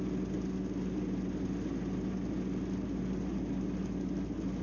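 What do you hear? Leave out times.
Mahindra compact tractor's diesel engine running steadily at working speed while its brush hog cuts tall grass.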